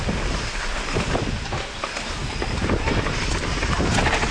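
Mountain bike riding down a dirt forest trail: tyres rolling over dirt and leaf litter, the bike knocking and rattling over bumps, with wind buffeting the microphone.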